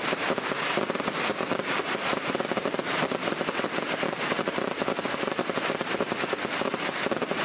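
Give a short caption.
Daylight fireworks: a dense, unbroken barrage of crackling and firecracker bangs from shells bursting overhead in red sparks.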